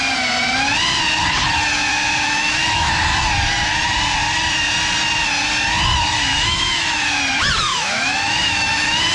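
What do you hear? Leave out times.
GEPRC 5-inch FPV quadcopter's brushless motors and propellers whining steadily in flight, the pitch sagging and rising with throttle.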